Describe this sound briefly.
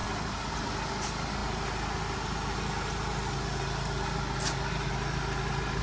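Land Rover Defender 110's diesel engine idling steadily, running to drive the hydraulics of its truck-mounted aerial access platform while the boom moves.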